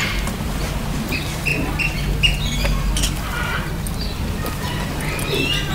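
Birds chirping: a few quick high chirps about two seconds in, then a denser run of repeated chirps building near the end.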